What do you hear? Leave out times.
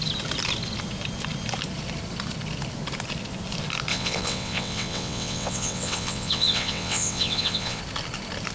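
Young wild boar foraging and chewing bait, with scattered sharp snaps and crunches and a few short high chirps over a low steady hum.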